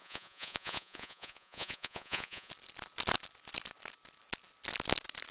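Steel bar clamps being handled, slid and tightened on a glued-up hardwood board: a quick, irregular run of metal clicks and clatters.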